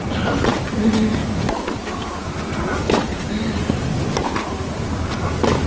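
Tennis racquets striking the ball back and forth in a baseline rally: a crisp hit about every one and a third seconds, at an even rhythm.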